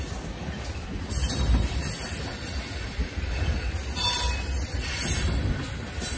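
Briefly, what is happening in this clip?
Tank cars of a freight train rolling past, their steel wheels squealing on and off over a steady low rumble.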